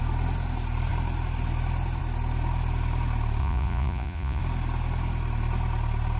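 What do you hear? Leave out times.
JCB 3DX backhoe loader's diesel engine running steadily at a low idle-like pitch while the machine works in river water, with a few faint clanks.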